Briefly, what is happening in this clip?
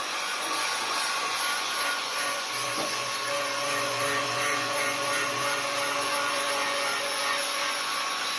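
Harbor Freight 11-amp angle grinder with a 40-grit flap disc running continuously, grinding thick old concrete off steel with light pressure. A steady motor whine sits under a harsh abrasive rasp that wavers slightly as the disc works across the surface.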